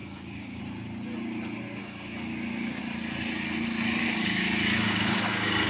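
Small goods truck's engine running as it drives through floodwater and passes close by, growing steadily louder, with a rising hiss of water swishing under its tyres.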